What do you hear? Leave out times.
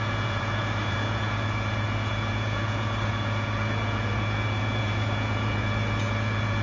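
Fire engine's motor running at a steady speed to drive its water pump while the hose is in use: a constant low drone with steady high whining tones on top.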